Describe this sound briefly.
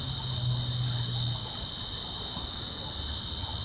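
Steady high-pitched chorus of night insects, crickets trilling without a break.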